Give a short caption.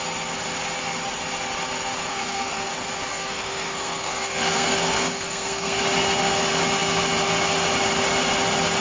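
Sawmill circular saw bench running with a steady whine while its blade cuts through timber being fed across the table.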